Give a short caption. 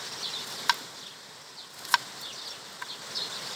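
Serrated kitchen knife chopping on a wooden cutting board, first through garlic cloves and later through an onion, each stroke a sharp tap of the blade on the board.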